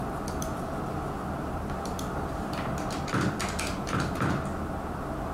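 Computer mouse clicking in a quiet room: a few faint clicks, then a quick run of about four louder clicks about three seconds in.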